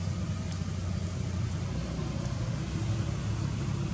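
Steady low rumbling background noise with a fainter hiss above it, and no animal calls.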